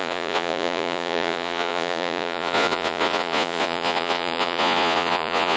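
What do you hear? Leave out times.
Steady running noise of a train, an even rush and rumble without a clear rhythm.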